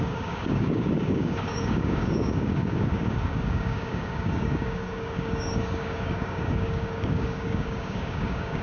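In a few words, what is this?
heavy machinery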